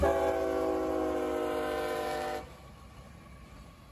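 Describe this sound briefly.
Freight diesel locomotive air horns sounding a series of short and long blasts of several tones at once.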